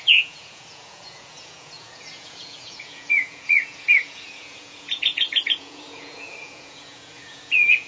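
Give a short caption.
Wild birds chirping and calling.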